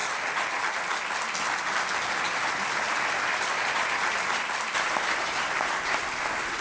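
A large audience applauding: many hands clapping together in a steady, dense patter.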